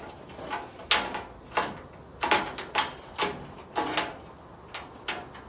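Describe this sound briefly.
Locking cotter pin being pushed through the hoop on a Haul Master aluminum cargo carrier's gate and locked, with the gate rattling: a run of about a dozen irregular metal clicks and clanks, each with a short ring.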